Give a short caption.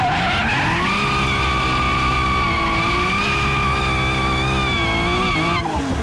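Porsche 997 Turbo's twin-turbo Mezger flat-six held at high revs in a burnout, the spinning rear tyres squealing.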